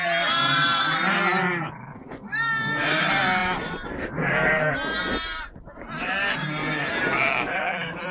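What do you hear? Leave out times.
A mixed herd of goats and sheep bleating, many calls overlapping one after another without a break.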